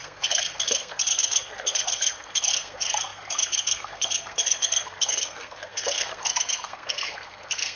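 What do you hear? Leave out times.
Female pelatuk sampit, a small woodpecker, giving long rattling 'ngecret' chatters: strings of fast, high, dry notes, one run after another with short breaks between.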